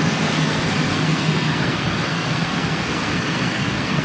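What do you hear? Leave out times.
Lifted pickup truck's engine running as it moves off and drives away, the sound slowly fading.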